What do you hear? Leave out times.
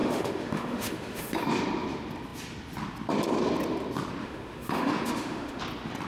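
Tennis ball struck back and forth in a baseline rally with poly-strung Angell TC95 rackets.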